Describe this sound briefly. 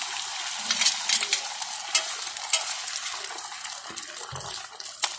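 Beaten egg sizzling in hot oil on a large flat griddle (tawa).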